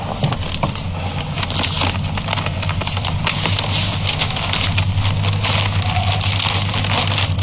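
A paper envelope being torn open and a letter pulled out and unfolded: irregular rustling and crinkling of paper, busier in the second half.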